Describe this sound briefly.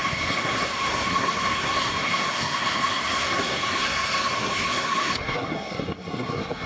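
B-52H bomber's turbofan engines running at taxi power: a steady high whine over a rushing hiss.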